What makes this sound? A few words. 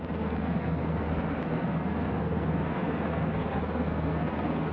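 helicopter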